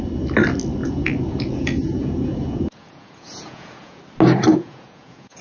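A steady low hum with a few light clinks of a metal ladle against a ceramic bowl, cutting off about three seconds in. Then a ceramic bowl of soup is set down on a table: two loud knocks close together, and a light clatter near the end.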